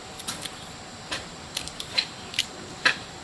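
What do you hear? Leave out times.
Leafy vine shoots being snapped and stripped by hand.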